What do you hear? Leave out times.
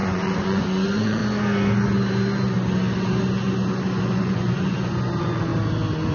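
Snowmobile engine running under way, heard from the rider's seat, its pitch rising and falling with the throttle over track and snow noise.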